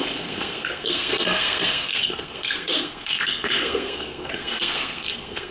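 Knife and fork clicking and scraping faintly against the metal tin of a Fray Bentos pie as the pie is cut and forked, in a dozen or so irregular taps.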